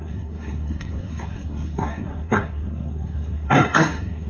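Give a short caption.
A few sharp knocks and clatters of hard objects being handled.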